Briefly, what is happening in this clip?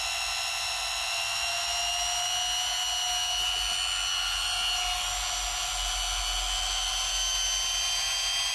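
Tacklife corded variable-speed rotary tool running free at its lowest speed setting, a steady high-pitched motor whine whose pitch edges slightly upward.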